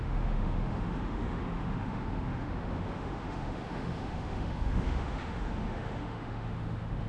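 Street traffic ambience: cars running on the road, with a steady low engine hum underneath.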